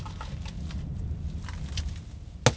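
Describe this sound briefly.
Old roof vent fan ticking and rattling irregularly in strong storm wind, over a low wind rumble.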